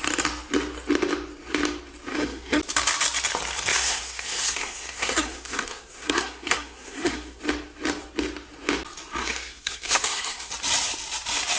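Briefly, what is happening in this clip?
Close-miked biting and chewing of a large chunk of packed crunchy ice: dense crisp crunching and crackling with each bite and chew, over a faint low hum.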